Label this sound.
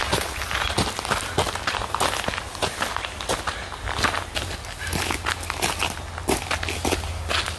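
footsteps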